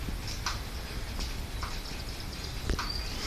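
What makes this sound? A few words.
bird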